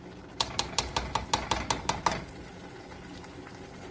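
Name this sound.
spoon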